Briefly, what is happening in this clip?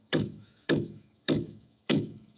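Axe chopping into a peeled log, cutting out a notch, each blow a sharp woody chop.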